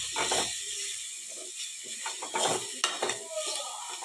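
Metal spatula scraping and clattering against a metal kadai as onions, tomatoes and spices are stir-fried in oil, in irregular strokes over a light sizzle. The stirring grows quieter toward the end.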